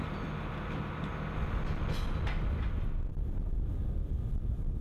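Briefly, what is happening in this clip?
Flatbed truck with a loader crane, its engine running with a steady low hum.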